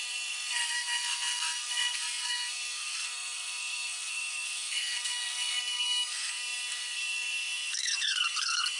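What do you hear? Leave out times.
Milling machine cutting metal with a 3/4 inch high-speed-steel end mill.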